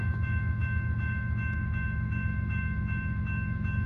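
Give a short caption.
Railroad grade-crossing bell ringing in a fast, steady rhythm. Under it.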